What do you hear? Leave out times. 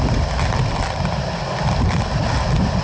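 Hurricane-force wind buffeting the microphone: a loud, gusty low rumble that swells and eases, with scattered sharp clicks and rattles.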